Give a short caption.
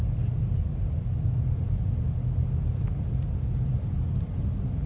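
Steady cabin rumble of the L0 series superconducting maglev train accelerating from about 150 to over 200 km/h, around the speed where it leaves its rubber tyres for levitated running.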